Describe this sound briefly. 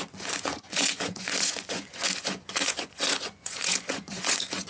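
Hands squeezing and kneading slime in a run of short clips: dense, rapid crackling and popping that comes in surges as the slime is pressed. A steady low hum sits behind the later clips.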